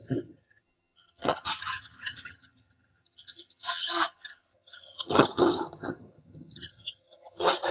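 A person eating noodles with noisy chewing, in about five short bursts a second or two apart.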